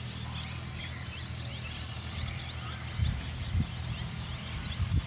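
Small birds chirping repeatedly over a steady low drone, with a few low thumps in the second half.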